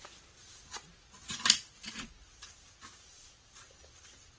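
Mostly quiet, with a few faint, brief rustles and taps of paper banknotes being squared into a neat stack and handled; the loudest comes about one and a half seconds in.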